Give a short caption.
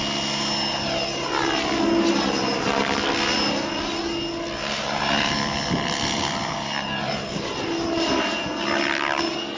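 Radio-controlled model helicopter flying aerobatic manoeuvres: a steady rotor and motor hum, with a whine that repeatedly sweeps up and down in pitch as the helicopter flips and passes.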